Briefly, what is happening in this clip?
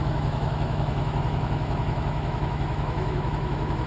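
Heavy diesel truck engine idling steadily with an even low throb.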